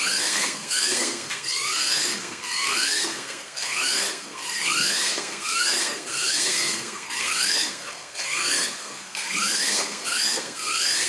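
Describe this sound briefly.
Kyosho Mini-Z radio-controlled car's small electric motor and gears whining in a string of short rising sweeps as it speeds up and lets off around the track.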